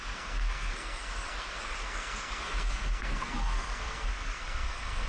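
Wind through the trees and grass, a steady rustling hiss, with a low rumble of wind on the microphone that comes and goes.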